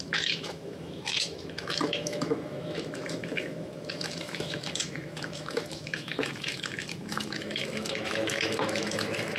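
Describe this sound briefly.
A water-soaked bar of white soap being squeezed and crushed in wet hands, crumbling into mushy lumps with a run of crisp crackles and crunches.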